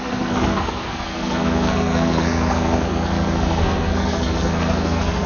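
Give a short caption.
Helicopter hovering, its rotor and engine making a steady drone, heard from the open cabin door.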